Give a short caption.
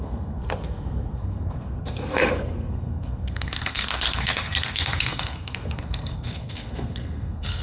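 Aerosol spray can spraying grey primer onto wooden cleat patterns in a series of short hissing bursts with brief gaps between.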